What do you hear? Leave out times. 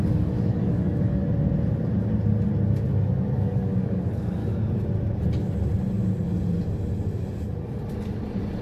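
Mercedes-Benz Citaro O530 bus's diesel engine heard from inside the cabin, revving hard as the bus accelerates with its gear held.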